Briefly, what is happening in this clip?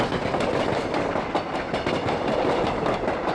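Steam locomotive 2-8-2 Mikado #4960 blowing its whistle, several notes sounding at once.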